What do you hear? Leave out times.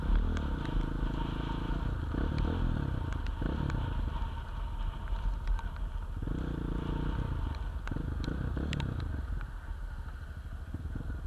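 Motorcycle being ridden on a rain-wet road: the engine runs and revs up through the gears several times over a heavy low wind rumble and the hiss of the tyres.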